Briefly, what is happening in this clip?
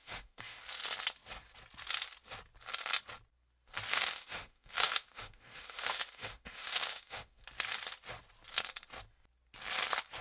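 Bingsu bead slime being squished and kneaded by hand, its packed beads crunching and crackling.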